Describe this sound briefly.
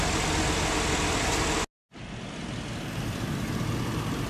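Chevrolet Tahoe V8 engine idling under the open hood with the air conditioning on high while the last can of R134a refrigerant feeds in through the low-pressure port.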